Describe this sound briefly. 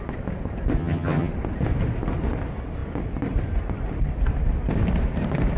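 Aerial fireworks shells bursting in quick succession.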